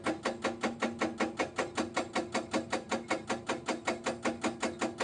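Hydraulic rock breaker on a Hyundai crawler excavator hammering into rock, a steady rapid run of blows at about six a second, each with a metallic ring.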